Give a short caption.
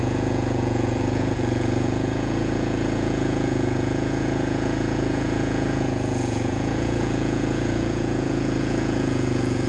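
Sport quad's engine running at low revs.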